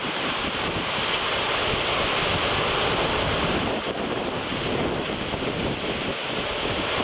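Storm wind buffeting the microphone in irregular gusts over a steady rush of wind-whipped waves churning through a harbor.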